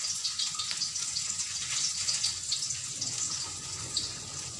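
Pieces of ginger sizzling in hot oil in a wok: a steady hiss with fine crackles.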